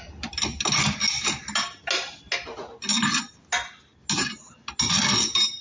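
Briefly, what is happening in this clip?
Socket ratchet clicking in repeated short runs as it is worked back and forth, winding up a press that uses a socket to push out a rear lower shock absorber bush.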